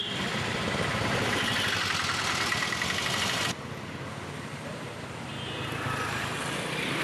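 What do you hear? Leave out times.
Town street traffic: motorcycles and scooters running past.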